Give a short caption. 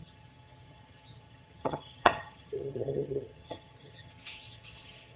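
Wooden rolling pin knocking on a granite countertop while bread dough is rolled out: about a dozen sharp separate knocks spread through.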